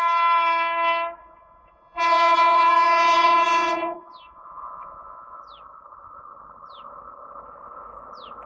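WAP-7 electric locomotive's horn sounding two long blasts, the first ending about a second in and the second lasting about two seconds. Then the steady running noise of the approaching train, growing slowly louder.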